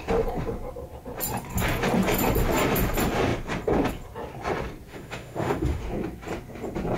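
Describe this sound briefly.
Two Labrador retrievers play-wrestling on carpet: scuffling, mouthing and dog breathing noises in irregular bursts.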